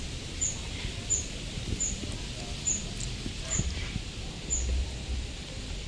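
A small bird's faint, high-pitched chirp, repeated evenly about once every three-quarters of a second, over a low wind rumble on the microphone.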